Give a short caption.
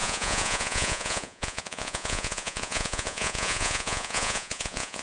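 A string of firecrackers on the ground going off as a rapid, continuous stream of sharp bangs, with two brief lulls along the way.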